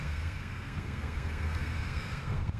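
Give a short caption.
Steady, loud rush of wind buffeting the microphone, heavy in low rumble.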